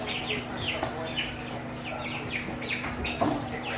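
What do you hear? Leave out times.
Young pullets peeping over and over, many short high calls overlapping, over a steady low hum.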